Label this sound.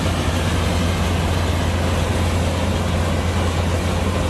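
combine harvester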